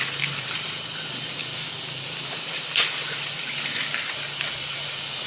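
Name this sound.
insects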